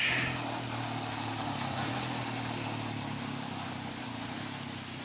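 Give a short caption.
Suzuki 230 Quadrunner ATV's single-cylinder four-stroke engine running at a steady pitch, slowly fading as the quad moves away.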